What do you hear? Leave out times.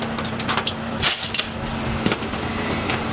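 Rusty metal chains clinking and rattling in scattered short bursts as they are unlocked and pulled off a steel stall, links dropping onto the steel tabletop, over a steady low hum.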